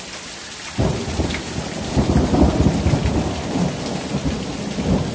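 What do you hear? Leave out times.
Steady rain falling on a zinc sheet roof.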